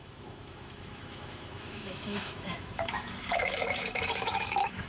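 A thin stream of liquid poured into a bamboo cup, starting about three and a half seconds in with a held, slightly rising filling tone, and stopping just before the end.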